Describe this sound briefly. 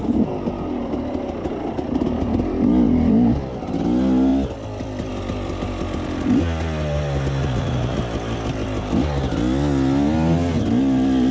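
Enduro dirt bike engine revving up and down over and over as the throttle is opened and closed.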